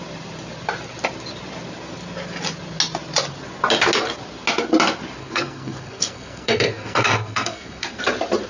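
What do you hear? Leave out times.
A spoon scooping hot rice from an aluminium pot into stainless-steel lunch-box tins, with knocks and clinks of spoon, lids and metal containers.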